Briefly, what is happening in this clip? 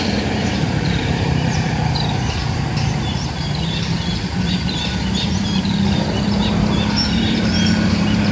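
Outdoor rural ambience.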